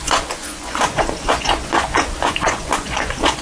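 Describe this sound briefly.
Close-miked mouth sounds of eating cockle and spicy raw-radish-salad bibimbap and kimchi soft tofu stew: steady chewing with many quick crunches and wet clicks.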